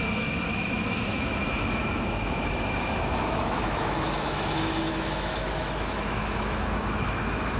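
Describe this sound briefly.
Boeing B-52 Stratofortress's eight turbofan jet engines passing overhead in a fly-past: a steady high whine over a broad rush.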